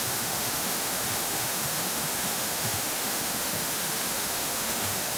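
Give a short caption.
Several fountain jets splashing down into a pool: a steady, even rushing hiss of falling water that does not change.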